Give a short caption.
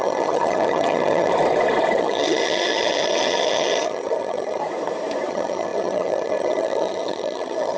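Scuba diver breathing through a regulator underwater.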